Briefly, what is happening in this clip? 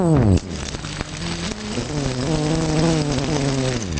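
DJI F330 Flamewheel quadcopter's electric motors whining with their pitch swinging wildly up and down as it tumbles out of control, a loss of control the owner blames on a bug in the Naza Lite flight controller.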